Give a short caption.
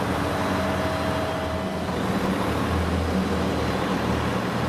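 Diesel train running, its engine making a steady low drone that shifts in pitch now and then.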